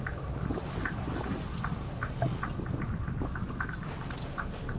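Steady low rumble of wind buffeting the microphone, with scattered faint clicks and knocks.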